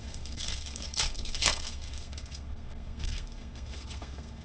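Trading card pack wrapper torn open with a crinkling rip in the first couple of seconds, followed by a shorter rustle of the cards and wrapper a little later.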